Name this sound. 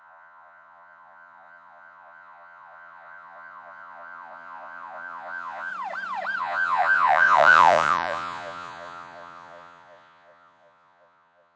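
siren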